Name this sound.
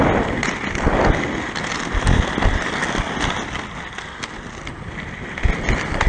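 inline skates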